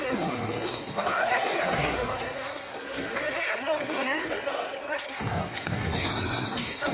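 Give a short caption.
A basketball bouncing on a hardwood gym floor during a game, with indistinct shouting and chatter from players and spectators echoing around a large gym.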